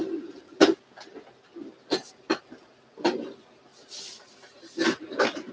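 A large hanging quilt and its stand being shifted: a series of about six sharp clicks and knocks, the loudest about half a second in, with a short burst of fabric rustling and a few brief low hums between them.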